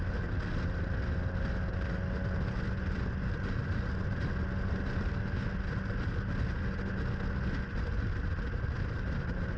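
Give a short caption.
Nissan Pulsar GTI-R with its turbocharged SR20DET four-cylinder cruising at a steady road speed, heard from an action camera mounted on the outside of the car: wind rushing over the microphone and tyre and road noise over the engine.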